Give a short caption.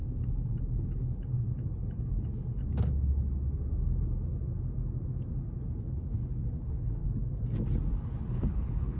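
Road noise heard from inside a moving car: a steady low rumble of engine and tyres.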